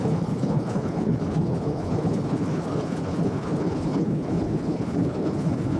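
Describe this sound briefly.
Thunderstorm: heavy rain with long, continuous rolling thunder, a deep rumble throughout.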